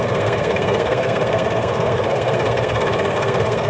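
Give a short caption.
8mm film projector running steadily, its mechanism making a constant sound that does not change.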